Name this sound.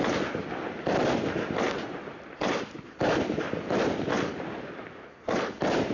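fireworks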